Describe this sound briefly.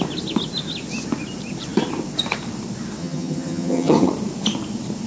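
Tennis balls struck by rackets and bouncing on a court.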